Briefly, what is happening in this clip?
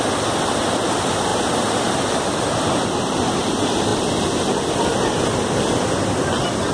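Muddy floodwater pouring through the steel sluice gates of a check dam: a loud, steady rush of water.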